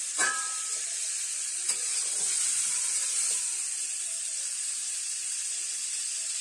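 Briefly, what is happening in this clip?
Rohu fish pieces sizzling steadily in hot oil and spice paste in a metal pan as they are stir-fried (kosha), with a metal spatula turning them.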